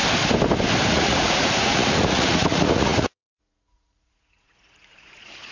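Heavy surf breaking on a rocky shore, with strong wind buffeting the microphone. It cuts off abruptly a little past halfway, leaving near silence that gives way to a faint, slowly rising hiss.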